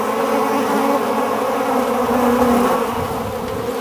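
Honeybees in flight buzzing, a steady hum of wings that swells slightly about halfway through.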